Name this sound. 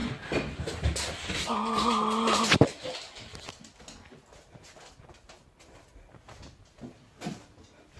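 footsteps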